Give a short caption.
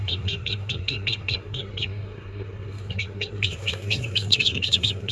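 Newly hatched chicks peeping.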